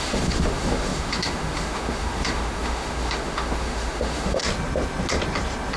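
Felt-tip marker writing on a whiteboard: a scatter of faint, irregular taps and short scratches as the tip strikes and lifts off the board, a few a little louder in the second half.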